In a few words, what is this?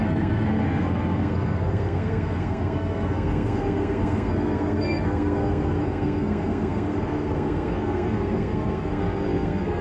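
tractor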